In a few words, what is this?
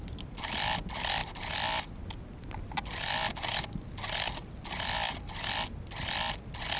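sewing machine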